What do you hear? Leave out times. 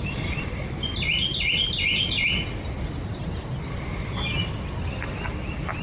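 Outdoor ambience: a steady, high-pitched insect drone.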